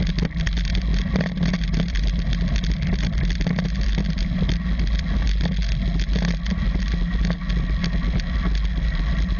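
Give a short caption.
Mountain bike rolling over a loose gravel track: a steady low rumble of tyres on stones and wind on an action camera's microphone, with frequent small rattles and knocks from bumps.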